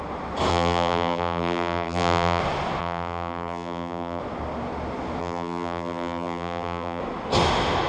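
Ice rink ambience: a steady low rumble with a hum underneath. It swells suddenly three times into a louder rush of noise, about half a second in, about two seconds in and near the end, each fading over about a second.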